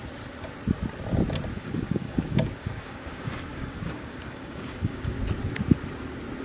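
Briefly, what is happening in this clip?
Wind buffeting the microphone in uneven gusts, with scattered small clicks and rustles.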